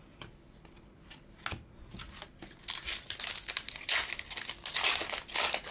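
Hockey card pack wrapper being handled and torn open: a few light clicks and rustles at first, then from about three seconds in a dense run of crinkling and tearing with several louder rips.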